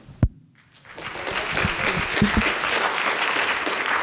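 A single sharp thump about half a second in, then from about a second in an audience clapping steadily.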